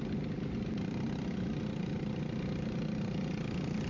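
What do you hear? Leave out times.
Briggs & Stratton LO206 single-cylinder four-stroke kart engines running close together at low speed, heard from on board a kart.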